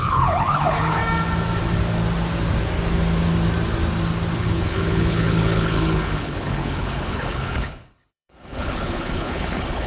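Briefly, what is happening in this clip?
Street traffic of buses and cars with engines running.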